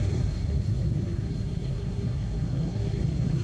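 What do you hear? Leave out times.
Vehicle engines passing at a steady distance, a low hum that swells and fades several times, with a few short bird chirps above it.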